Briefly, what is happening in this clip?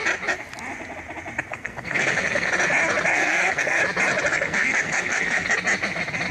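Mallard duck call blown hard and fast.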